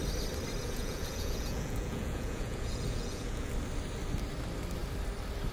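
Underwater recording of a ship's engine and propeller: a steady low rumble with no distinct events.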